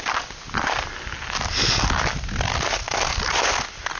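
Footsteps crunching in compacted snow at a steady walking pace.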